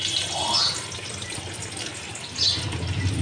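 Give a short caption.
Whole brinjals (eggplants) sizzling and crackling as they fry in hot oil in a kadai, a steady frying hiss.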